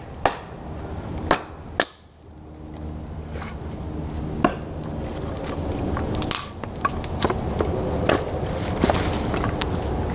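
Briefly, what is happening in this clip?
Hatchet splitting kindling on a wooden chopping stump: a string of sharp, irregular knocks, some in quick runs of three or four, over a steady rushing background.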